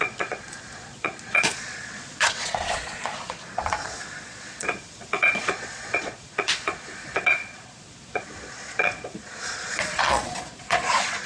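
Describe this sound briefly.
Black plastic ladle scraping and knocking against a nonstick pan and a ceramic bowl while scooping and serving shrimp and lobster pieces: a string of irregular clinks and short scrapes.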